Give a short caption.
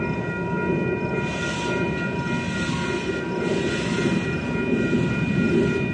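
Freight train of autorack cars rolling past, with the continuous rumble of steel wheels on the rails. A steady high ringing tone runs under it, and short hissing swells come and go.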